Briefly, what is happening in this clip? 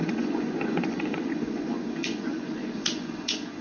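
Sharp plastic clicks from a Fidget Cube's buttons and switches being pressed, about eight of them, irregularly spaced.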